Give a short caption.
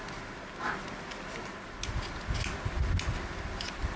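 Plastic clicking of a SanDisk Ultra USB 3.0 flash drive's sliding connector being pushed in and out by hand, with soft handling bumps.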